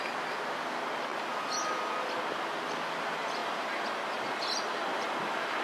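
Gold Coast light rail tram, a Bombardier Flexity 2, rolling slowly over pointwork: a steady, even running noise. A few short high chirps stand out over it, about three times.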